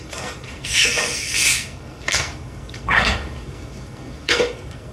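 A plastic bottle of carbonated cola being unscrewed: two short hisses of escaping gas and a couple of sharp clicks from the screw cap.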